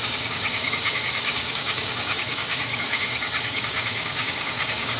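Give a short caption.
MTH O-gauge Shay model locomotive's onboard sound system playing steam hiss and fast chuffing, slowly getting louder as the train draws closer.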